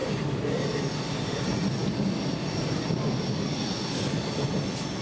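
Interior of a Lastochka (Siemens Desiro ES2G) electric train running at speed: a steady rumble of wheels on the rails, with a faint high thin whine above it.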